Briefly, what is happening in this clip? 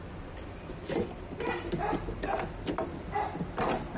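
Scattered light metallic clicks, taps and short scrapes from work on an automatic transmission's input drum.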